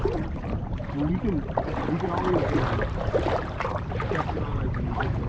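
Wind buffeting the microphone in a steady low rumble over lapping water, with a rushing hiss that swells through the middle. A voice is faintly heard in the background.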